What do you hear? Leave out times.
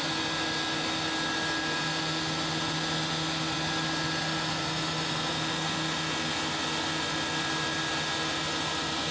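Fadal CNC vertical machining center milling: the spindle runs with a steady hum and a few held tones over an even hiss of cutting and coolant spray.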